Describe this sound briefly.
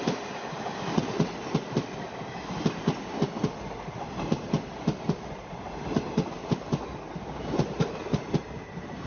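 Passenger coaches of a long express train rolling past close by, their wheels clacking over rail joints in quick clusters of beats over a steady rumble.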